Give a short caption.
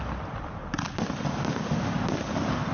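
Aerial firework shells bursting overhead in quick succession.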